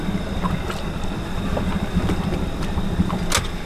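Low steady rumble of wind on the microphone aboard an inflatable boat as it is moored against a quay, with one sharp knock about three and a half seconds in.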